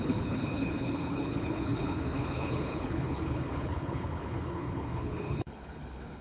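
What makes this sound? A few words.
tram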